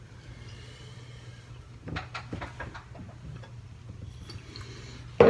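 Steady low hum of a quiet room with a few faint clicks around the middle, then one sharp, loud clunk near the end as a glass beer goblet is set down on a table.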